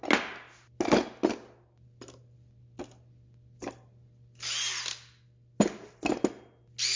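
Metal tools being set down one by one on a concrete floor, a string of clanks and knocks. A handheld power tool fitted with a wire brush is triggered briefly twice, once near the middle and once near the end.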